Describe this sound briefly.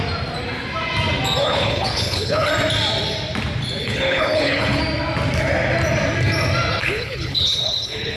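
Basketball game in a large gym: a basketball bouncing on the hardwood court with repeated sharp strikes, players' footsteps and indistinct voices, all echoing in the hall.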